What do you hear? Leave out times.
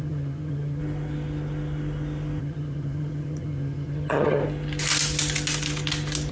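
Seasoning granules shaken from a foil sachet into a glass bowl of chopped vegetables.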